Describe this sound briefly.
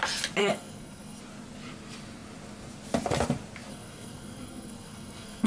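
Cardboard razor-kit box being handled and opened.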